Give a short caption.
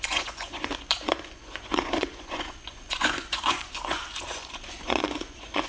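Hard ice being bitten and crunched between the teeth, a quick series of sharp crunches with chewing.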